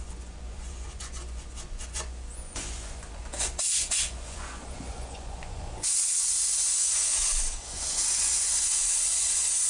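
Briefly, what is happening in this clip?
A handheld steam cleaner hissing in two long blasts.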